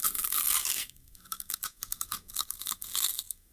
Chomping on celery. Most of the breathing and chewing have been edited out. Enjoy!